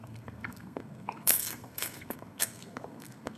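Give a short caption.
Close-miked chewing and wet mouth sounds of someone eating instant cup noodles, with a run of irregular crunchy bites and clicks.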